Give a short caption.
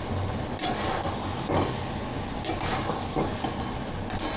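Steel spoon clinking and scraping against a metal kadhai while soya chunks in thick gravy are stirred.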